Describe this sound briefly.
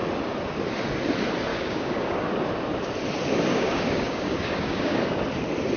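Rough Black Sea surf breaking on the shore, a continuous rush that swells and ebbs, with wind buffeting the microphone.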